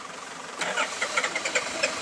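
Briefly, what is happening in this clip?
Off-road 4x4's engine running hard under load as it churns through deep mud, with a dense rattle and spatter of mud and water thrown by the spinning wheels.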